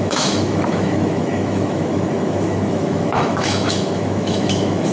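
A mango being peeled by hand with a small blade: a few short, sharp scrapes and clicks, one about half a second in and a cluster about three to five seconds in, over a steady low hum.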